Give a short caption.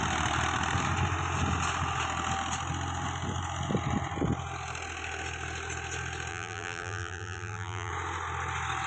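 Fiat Al-Ghazi tractor's diesel engine running steadily under load as it pulls a tine cultivator through ploughed soil.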